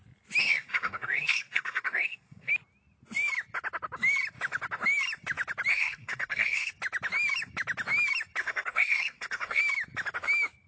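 Grey francolin (teetar) calling: a loud, fast series of repeated phrases, each a quick run of clicking notes ending in a ringing note that rises and falls, a little more than one phrase a second, with a short break about two and a half seconds in.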